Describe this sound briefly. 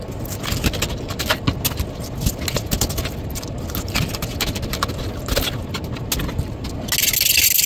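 Fillet knife cutting and scraping through panfish on a plastic cutting board, with scattered small clicks and knocks.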